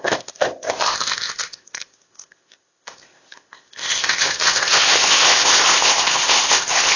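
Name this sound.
plastic wrapper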